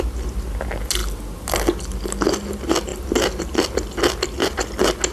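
A person chewing crunchy food with her mouth closed: a run of crisp crunches, about three a second, that starts about half a second in.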